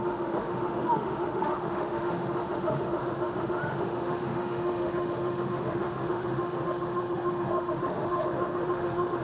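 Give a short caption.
A steady mechanical hum holding one pitch throughout, under the indistinct chatter of people talking in the background.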